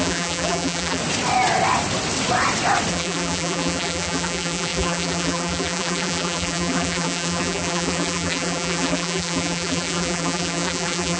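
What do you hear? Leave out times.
Heavy rain falling steadily on a lawn, puddles and a porch, an even hiss. A few short high-pitched calls rise above it.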